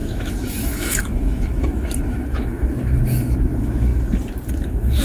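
Close-up chewing of a mouthful of spicy fried chicken sandwich: scattered soft wet mouth clicks over a low steady hum.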